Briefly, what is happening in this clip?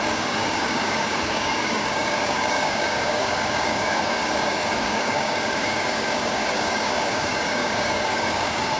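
Handheld hair dryer running steadily, a constant rush of air with a steady motor whine, as it dries a wet cat's fur.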